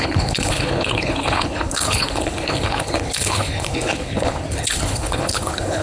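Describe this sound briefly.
Close-up wet chewing and lip-smacking of someone eating rice mixed with fish curry by hand, with frequent irregular sharp mouth clicks.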